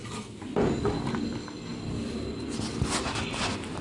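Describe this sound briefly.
Handling sounds of circuit boards and a clear plastic storage box on a table: a few light clicks and knocks.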